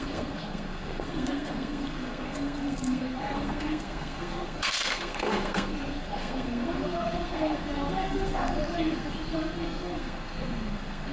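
Indistinct voices of people talking, too faint to make out words, with a sudden loud short noise about four and a half seconds in and a smaller one just after.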